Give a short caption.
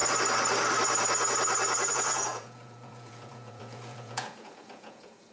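Drill press running under load, its bit cutting a hole through a metal guide rail: a loud, steady cutting noise over a low motor hum.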